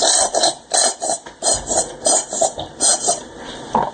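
Homemade slime squelching as it is worked in a bowl with conditioner and lotion, in quick wet squishes about three a second.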